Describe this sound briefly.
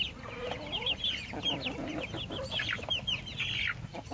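A flock of young white meat chickens peeping continuously in short, high calls, with an occasional lower cluck.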